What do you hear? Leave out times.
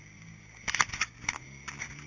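Four-wheel-drive vehicle's engine revving up and dropping back again and again as it crawls through snow over rocks.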